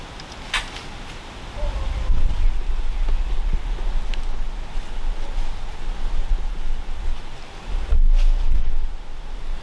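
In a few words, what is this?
wind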